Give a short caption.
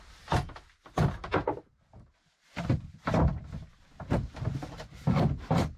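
Pine floorboards being knocked into place with a hammer.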